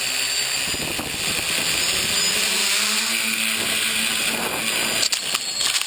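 Electric motors and propellers of a tricopter whirring loudly, heard from the camera on board as it flies, the pitch shifting with the throttle. Almost five and a half seconds in, the steady whir breaks into irregular clattering as the craft crashes into foliage.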